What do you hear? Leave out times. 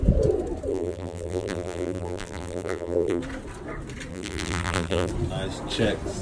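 Birmingham roller pigeons cooing, low repeated coos, with a few knocks.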